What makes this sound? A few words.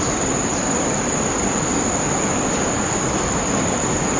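insect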